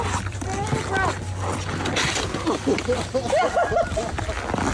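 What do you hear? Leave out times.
Excited, high-pitched voices calling out in short bursts, with no clear words.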